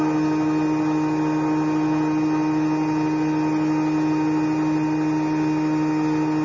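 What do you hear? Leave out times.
Desktop CNC router engraving a copper-clad circuit board: the spindle motor runs with a steady, even hum.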